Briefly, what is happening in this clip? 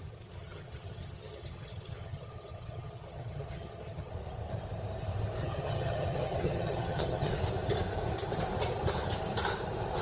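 Budapest trams running on their rails: a steady rumble of wheels and traction gear.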